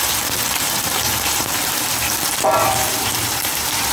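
Sliced onions sizzling and crackling in hot oil in a nonstick frying pan, being sautéed until they turn brown. A short squeak stands out a little past halfway.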